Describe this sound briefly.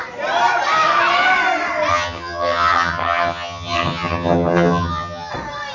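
Children in the audience shouting and chattering throughout, with several loud thuds of wrestlers slamming onto the wrestling ring's mat.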